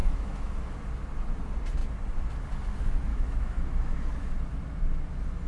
cologne, innere kanalstrasse, traffic in zhe morning - cologne, innere kanalstrasse, traffic in the morning
soundmap: köln/ nrw
im berufverkehr morgens
project: social ambiences/ listen to the people - in & outdoor nearfield recordings
9 June